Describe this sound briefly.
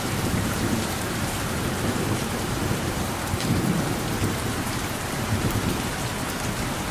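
Steady rain falling on a hard street, an even hiss with a few sharp drips.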